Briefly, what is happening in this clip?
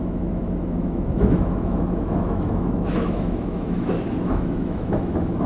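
Electric trains at a small station.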